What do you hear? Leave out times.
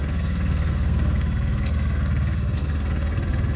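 A fishing boat's engine running steadily.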